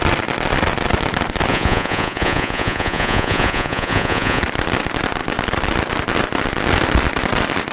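Firecrackers bursting on the pavement in a loud, rapid, unbroken crackle of bangs.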